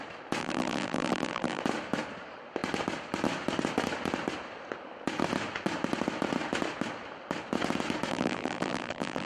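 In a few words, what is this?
fireworks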